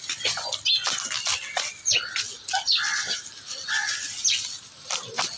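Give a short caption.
Dry garlic stalks rustling and crackling as they are picked through by hand, with irregular sharp snaps. Small birds chirp now and then.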